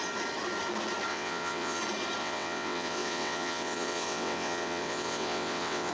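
Freight train of coal hopper cars passing at speed: a steady rush of wheel and rail noise, with a thin, steady high squeal from the wheels over it.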